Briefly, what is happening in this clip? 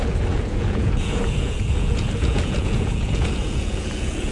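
Wind buffeting an action camera's microphone during a mountain bike ride, a continuous low rumble mixed with tyre and trail noise.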